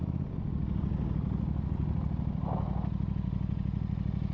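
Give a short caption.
Sport motorcycle engine heard from the rider's helmet camera.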